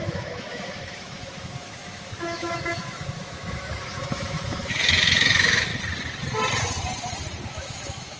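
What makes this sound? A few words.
vehicle horn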